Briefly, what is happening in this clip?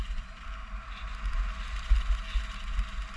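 Wind buffeting the camera's microphone during a fast downhill ski run, a loud gusty rumble. Under it is the hiss of skis scraping and carving over packed snow, swelling and fading with each turn.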